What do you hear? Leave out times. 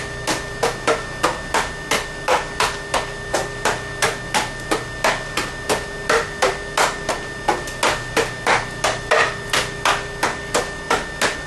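Three juggling clubs juggled in a steady cascade.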